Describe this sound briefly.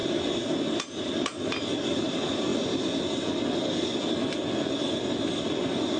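A forge running with a steady roar, with a few sharp metal knocks scattered through it.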